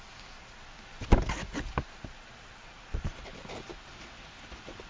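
A few handling knocks and clicks from a plastic wearable air purifier mask being handled. The loudest knock comes about a second in, followed by a short cluster of smaller ones and one more about three seconds in.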